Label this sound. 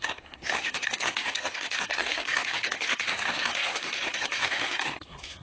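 cocktail shaker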